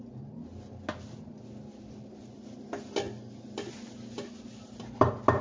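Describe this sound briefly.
A spatula spreading thick batter in metal loaf pans: soft scraping with scattered clicks and knocks of the spatula against the pans.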